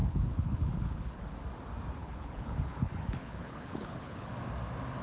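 A cricket chirping steadily at night, short high chirps at about three a second. Low rumbling handling noise on the microphone comes in the first second or so.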